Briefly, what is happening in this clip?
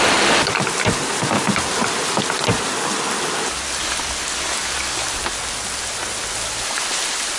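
Steady hiss of water noise that starts and stops abruptly several times, with quieter stretches between.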